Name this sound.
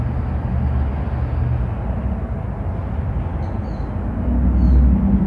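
wind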